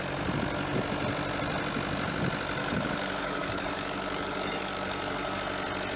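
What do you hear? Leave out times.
Farm tractor engine running steadily as it pulls a tined cultivator and seeder across a paddock, with several louder irregular bursts of noise.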